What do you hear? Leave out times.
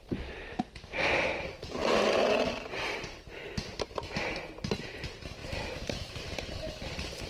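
Paintball gunfire: sharp pops at irregular intervals, some louder and some fainter.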